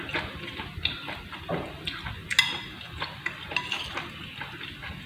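Metal spoon scraping and clicking against a ceramic bowl while mixing and scooping rice with green beans. There are small irregular clicks throughout, with a sharper clink about halfway and a louder ringing clink near the end.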